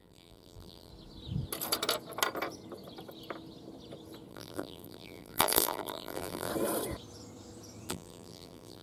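Keys jingling and working the door lock of a Moskvich 412: two bursts of metallic rattling and clicking. A single sharp click near the end as a pushbutton on the car radio is pressed.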